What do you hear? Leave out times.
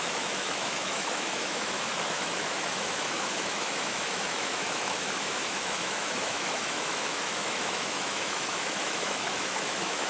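Steady rushing of a small mountain river spilling over a low stepped weir and running across rock shelves.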